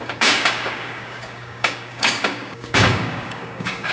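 Metal rocker-arm parts handled on a steel workbench: a few sharp metallic knocks and clanks. The loudest is a heavy clank with a low thud about three seconds in. A steady low hum runs underneath.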